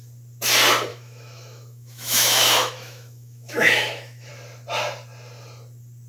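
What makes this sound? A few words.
breathing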